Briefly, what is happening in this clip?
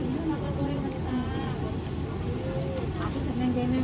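Chatter of several people in a busy eatery, over a steady low hum.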